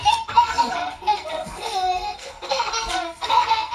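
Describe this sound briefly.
A baby laughing hard in long runs of quick, repeated belly laughs.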